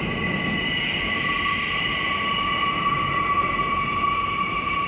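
New York City subway train of R160A-2 and R160B cars pulling out into the tunnel: a steady rumble of wheels on the track with a high, steady wheel squeal at several pitches, a little louder around the middle.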